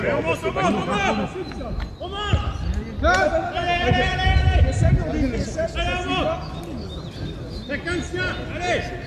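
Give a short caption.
Players shouting to each other across an outdoor football pitch, their calls unclear, with a few dull thuds of the football being kicked.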